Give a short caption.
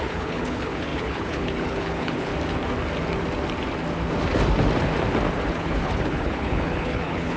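Steady rain falling.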